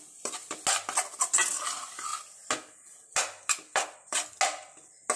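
Metal spatula scraping and clacking against a metal kadhai while stirring mashed boiled-potato filling: a string of irregular sharp knocks with scraping between them.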